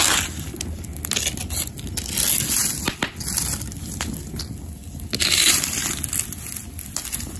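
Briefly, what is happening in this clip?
Bonfire of dry twigs and brushwood burning, crackling with irregular sharp pops and several louder bursts of crackling.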